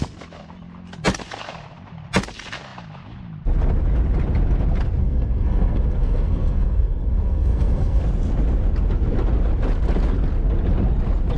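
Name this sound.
gunshot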